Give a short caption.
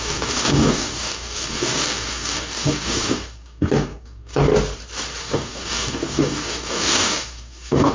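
A plastic carrier bag rustling and crinkling as a takeout chicken order is unpacked, with several sharp knocks of boxes and containers being set down on a table.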